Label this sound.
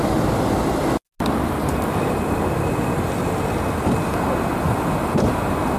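ambience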